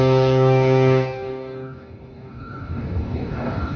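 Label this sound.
ship horn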